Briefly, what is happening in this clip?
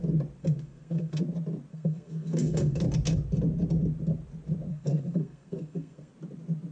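Pliers and hands working the slip nuts of a metal sink P-trap: irregular clicks, scrapes and knocks of metal on metal as the nuts are gripped and turned loose.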